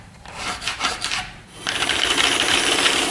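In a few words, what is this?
bandsaw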